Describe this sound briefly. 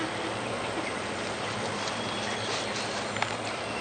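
Steady outdoor background noise with faint, scattered bird chirps and a few small clicks.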